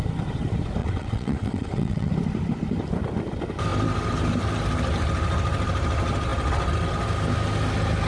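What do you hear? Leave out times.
Motorboat engine running with wind and water noise.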